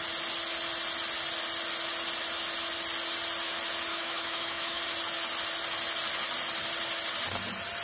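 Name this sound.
cordless drill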